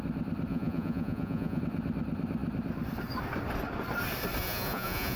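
Passenger train running, heard from an open coach door just behind the diesel locomotive: a fast, rhythmic low throb from the locomotive and wheels on the rails. About three seconds in it gives way to a broader rushing noise of wheels and wind.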